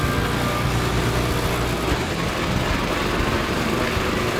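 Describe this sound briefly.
Small petrol engine of a wood chipper running steadily while the chipper shreds whole skipjack and albacore tuna into burley.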